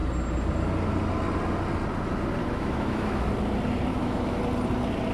Soundscapes > Urban
Bus leaving 25
Where: Hervanta keskus What: Sound of a bus leaving bus stop Where: At a bus stop in the evening in a calm weather Method: Iphone 15 pro max voice recorder Purpose: Binary classification of sounds in an audio clip
bus, bus-stop, traffic